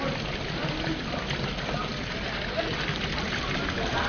diekirch, market place, fountain
On the market place in the evening at a fountain that shows the figure of a famous donkey fairytale. In teh background a group of women celebrating a bachelor party.
international village scapes - topographic field recordings and social ambiences
8 August 2011, ~21:00